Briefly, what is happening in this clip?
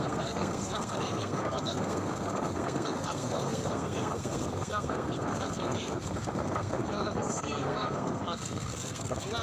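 A motorcycle riding along a road in traffic, heard from the rider's seat: a steady rush of wind on the microphone over engine and road noise.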